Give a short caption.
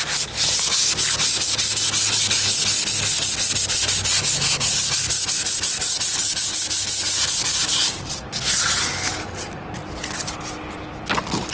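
400-grit sandpaper rubbed by hand over a painted car hood in quick back-and-forth strokes, scuffing the paint so the next coat fills the fine scratches.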